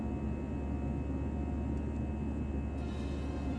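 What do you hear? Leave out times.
Aircraft cabin noise heard from inside the plane: a steady, loud low roar of the engines and rushing air, with a constant whine of several steady tones on top.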